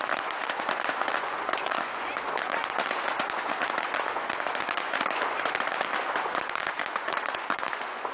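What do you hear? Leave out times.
Fireworks display crackling: a dense, steady rattle of many small pops throughout.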